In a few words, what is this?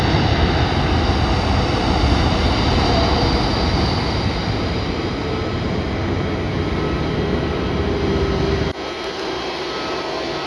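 jet engine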